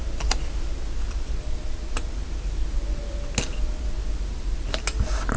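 A few faint, separate clicks and taps of metal tweezers and fingernails handling a planner sticker, spaced about a second apart and coming more often near the end.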